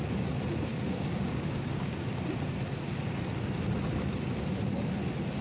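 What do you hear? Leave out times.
Inside an HGV lorry cab on a wet road: the truck's diesel engine hums steadily under a constant hiss of tyres on the wet surface.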